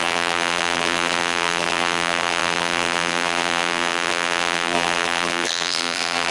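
A steady hiss, with a short cluster of metallic clinks from the steel cattle crush about five and a half seconds in as the restrained cow shifts its head in the headgate.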